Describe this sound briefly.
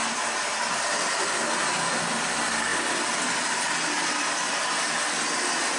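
Battery-powered Distler H0 toy trains running on sectional track: the steady whir of their small electric motors with the running noise of the wheels on the rails.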